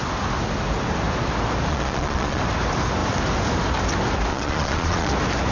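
Steady rushing hiss of outdoor ambience, like wind or road noise, holding an even level throughout.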